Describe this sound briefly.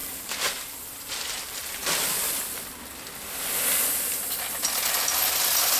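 Plastic biofilter media poured from a plastic bag into a pond filter canister: the bag rustles and pieces clatter in.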